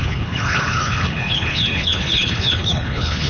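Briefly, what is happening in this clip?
Many birds chirping and twittering together in a dense, continuous chorus over a steady low rumble.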